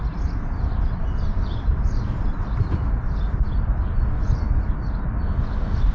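Small birds chirping over and over in the background, over a low, uneven rumble of wind on the microphone.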